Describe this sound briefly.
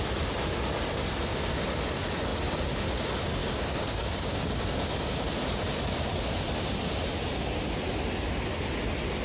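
Large waterfall in rainy-season flow: a steady, even rush of falling water.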